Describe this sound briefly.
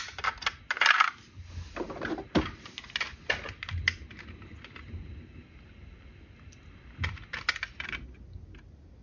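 Diecast metal model cars and their boxes being handled: irregular small metallic and plastic clicks and taps.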